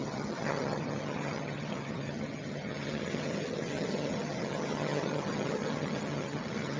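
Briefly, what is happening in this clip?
Sea surf.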